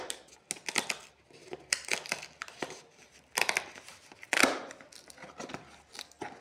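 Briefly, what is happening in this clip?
Cardboard shipping box being opened by hand: its adhesive tear strip ripped off and the flaps and paper inside handled, giving an irregular run of tearing and crinkling rustles.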